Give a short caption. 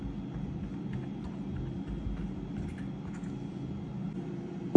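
Kitchen food preparation over a steady low hum: faint light clicks and taps as fingers crimp puff pastry and a fork pricks it in a glass tart dish.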